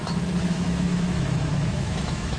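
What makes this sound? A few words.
road traffic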